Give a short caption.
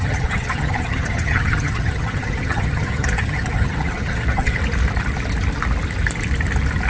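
Mountain stream water trickling over granite into a shallow rock pool: a steady babble with many small splashing ticks.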